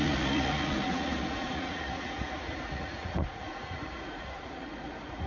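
GBRf Class 66 diesel locomotive 66752, with its two-stroke EMD V12 engine, running past at the tail of the train and fading as it pulls away, with wheels rolling on the rails. A single sharp knock about three and a half seconds in.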